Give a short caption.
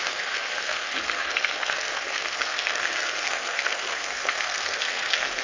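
Aquarium bubbles rising through water: a steady wash of water noise dotted with many small pops, unchanging throughout.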